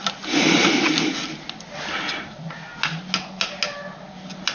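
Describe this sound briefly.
Light metallic clicks and scraping from a long screwdriver and small metal parts being handled by hand, with a faint steady hum underneath.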